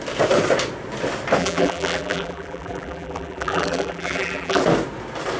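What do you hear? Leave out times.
Cardboard figure box being handled and opened: a series of short scrapes and rustles.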